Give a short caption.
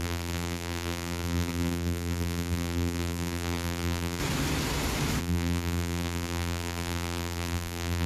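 Steady rain falling.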